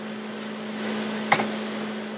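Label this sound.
hum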